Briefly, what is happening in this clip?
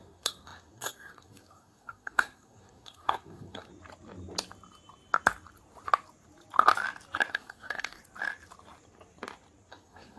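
Close-up biting and chewing of a wet KitKat chocolate wafer bar.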